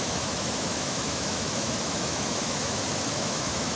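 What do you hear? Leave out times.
Steady rushing of water pouring over a dam spillway and a low weir, a constant roar without breaks.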